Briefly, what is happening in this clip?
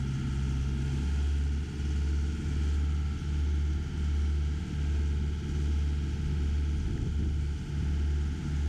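Motorboat engine running under way.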